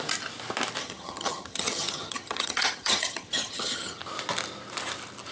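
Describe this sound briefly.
Clear plastic packaging crinkling and rustling as a model locomotive is slid out of its plastic sleeve, with a few sharp plastic clicks and taps.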